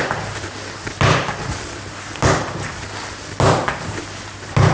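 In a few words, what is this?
dough slapping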